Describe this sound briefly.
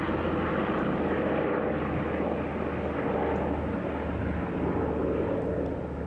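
Two Douglas C-47 Dakotas' twin radial piston engines droning as the pair fly past in formation.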